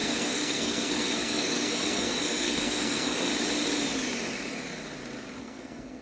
Sound effects > Objects / House appliances
MACHAppl-Samsung Galaxy Smartphone, CU Blender, On, Blend at Medium Speed, Off Nicholas Judy TDC
A blender turning on, blending at medium speed and turning off.
turn-on, blender, medium-speed, turn-off, blend, Phone-recording